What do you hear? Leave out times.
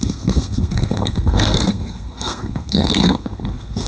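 A pointed metal tool nudging small plastic parts into place inside an open watch case: faint scratchy clicks and crackles.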